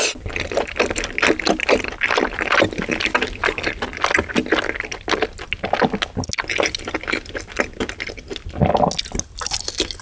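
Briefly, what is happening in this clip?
Close-miked eating sounds: a person slurping and chewing rosé tteokbokki (chewy rice cakes and sausage in a creamy sauce), a dense run of irregular wet mouth clicks and smacks.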